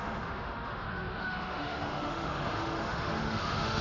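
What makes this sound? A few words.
jet airliner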